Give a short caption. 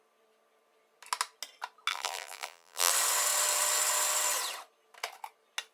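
Electric food processor chopping roasted nuts.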